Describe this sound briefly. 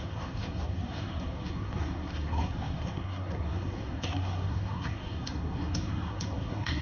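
Close-miked eating sounds: fresh water chive stalks rustling as they are handled, small clicks of chewing, and a metal spoon clinking and scraping in a ceramic bowl.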